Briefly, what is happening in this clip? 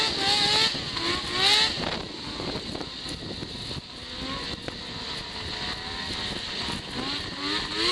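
Yamaha 700 triple snowmobile's three-cylinder two-stroke engine under way, its pitch climbing and falling again and again as the throttle is opened and eased off.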